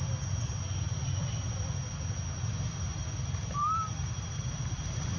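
A steady, high-pitched insect trill over a low rumble, with a single short bird chirp about four seconds in.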